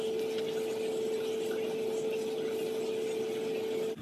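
A steady machine-like hum, one constant tone over a hiss, which cuts off suddenly near the end and gives way to a lower, quieter hum.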